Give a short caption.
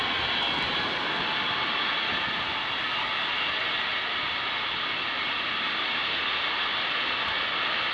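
The four turbofan engines of an Antonov An-124-100M taxiing at low thrust make a steady jet roar with a high whine whose tones shift in pitch as the aircraft turns.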